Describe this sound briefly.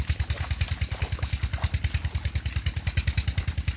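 Single-cylinder diesel tube-well pump engine running steadily with a fast, even chugging.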